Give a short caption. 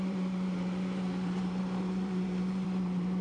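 Ditch Witch SK900 mini skid steer's engine running steadily at a constant pitch while the machine digs and moves rocky soil.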